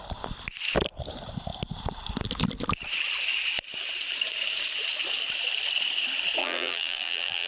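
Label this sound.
waterfall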